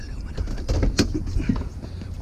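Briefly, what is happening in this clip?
Truck engine idling with a low hum.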